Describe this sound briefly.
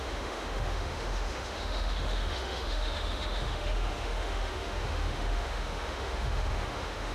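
Steady flowing river water.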